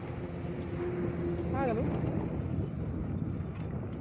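A motor vehicle's engine hums steadily, with wind rumbling on the microphone; the engine hum fades out about two and a half seconds in.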